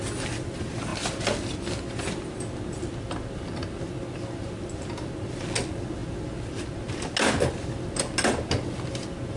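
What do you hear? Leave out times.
Scattered clicks and knocks of the plastic and metal parts of a Graco Slim Spaces baby swing being handled and fitted together.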